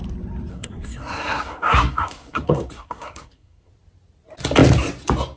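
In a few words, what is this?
dog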